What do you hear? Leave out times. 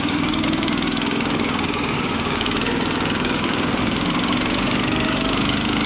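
The 13.5 hp four-stroke Briggs & Stratton engine of a Tinger Dog Pro motorised tow sled runs steadily under load while pulling along a snowy trail.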